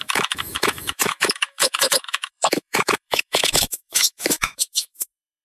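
Computer keyboard typing: a run of quick, uneven key clicks, about three to five a second, that stops about four and a half seconds in.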